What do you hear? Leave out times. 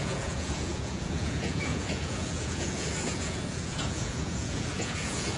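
Loaded covered hopper cars of a freight train rolling steadily past, steel wheels clacking over the rail joints in a dense rumble.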